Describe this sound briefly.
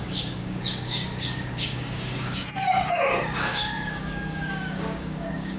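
Japanese Spitz whining and howling in short, falling wails, several times over.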